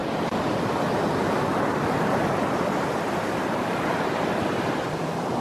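Small waves washing in over a shallow, rocky shore: a steady rush of surf.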